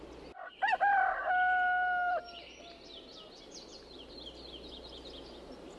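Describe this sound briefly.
Farmyard ambience.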